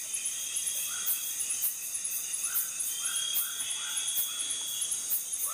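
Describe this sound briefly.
Loud night chorus of insects.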